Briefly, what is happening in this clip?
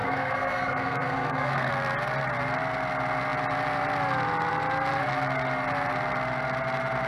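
Quadcopter motors and propellers whining steadily. The pitch wavers up and down as the throttle changes in flight.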